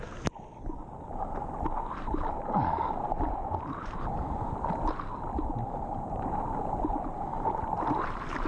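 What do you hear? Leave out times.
Seawater rushing and gurgling around a GoPro as a surfboard is paddled through whitewater.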